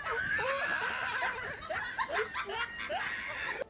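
Several voices snickering and chuckling together, cutting off suddenly near the end.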